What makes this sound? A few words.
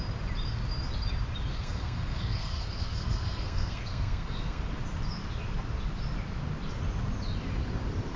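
bird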